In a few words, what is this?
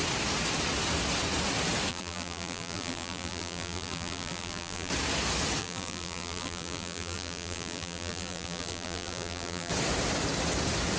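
rain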